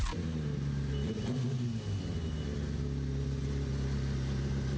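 Sport motorcycle engine running steadily at idle, loud, with a slight rise in revs about a second in.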